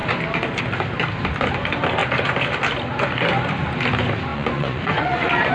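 Hand mixing chopped garlic and onion through a liquid marinade in a plastic container: a busy run of quick wet clicks and taps. Faint calls sound in the background about four and a half seconds in.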